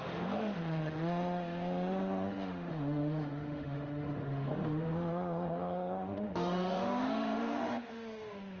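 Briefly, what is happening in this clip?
Opel Kadett C's engine revving hard through a cone slalom, its pitch climbing and dropping again and again with throttle lifts and gear changes.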